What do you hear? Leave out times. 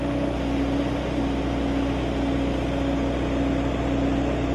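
Geoprobe drill rig's engine running steadily.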